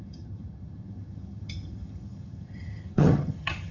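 A glass bottle of olive oil set down on a hard counter: a quiet stretch, then one sharp knock with a short ring about three seconds in.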